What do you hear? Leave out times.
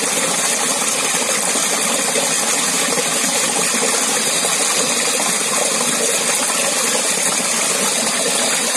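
Stream water rushing steadily, an even hiss of flowing water with no breaks.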